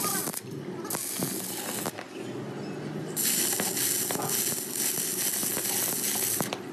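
Stick (electrode) arc welding over a crack in a truck's rear axle housing. The arc crackles and sputters in two short bursts as it is struck, then burns steadily from about three and a half seconds in until it cuts off near the end.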